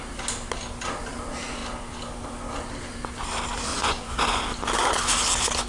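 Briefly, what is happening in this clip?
Light metallic clicks and taps from hands adjusting the blade clamp and setting head of a band saw blade sharpener and setter.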